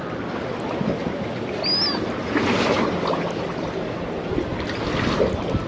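Water sloshing and lapping against the wharf, with a short high chirp about one and a half seconds in.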